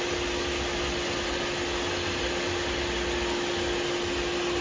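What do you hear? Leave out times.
Kärcher Puzzi 10/1 spray extractor's suction motor running with a steady whine, the hand upholstery nozzle drawing air and water through seat fabric.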